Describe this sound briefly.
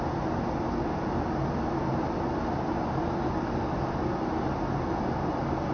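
Steady cabin noise of a plane in flight: engines and rushing air with a faint steady low hum.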